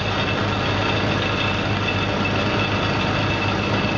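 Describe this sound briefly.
Two-stage snow blower, its impeller fitted with an aftermarket upgrade kit, running steadily under load while clearing wet snow and throwing it in a high plume.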